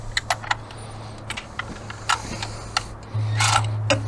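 Irregular metal clicks and clinks of a 5/8 spark plug socket and extension being worked down onto a spark plug in the cylinder head, with a short scraping rustle near the end. A faint low hum runs underneath.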